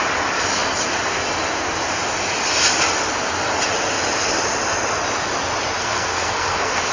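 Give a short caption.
Distant EMD GT38ACL diesel-electric locomotive running as it hauls a container freight train toward the listener, heard as a steady even drone.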